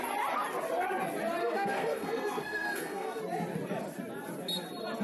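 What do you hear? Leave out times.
Several voices of players and spectators talking at once across a football pitch.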